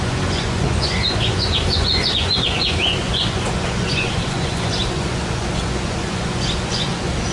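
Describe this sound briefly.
Ballpoint pen drawing cut lines on a trailer's sheet-metal siding.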